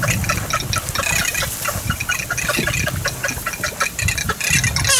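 Small waves lapping and splashing against the reeds at the water's edge, with low wind rumble on the microphone. Near the end, a short whine falls steeply in pitch.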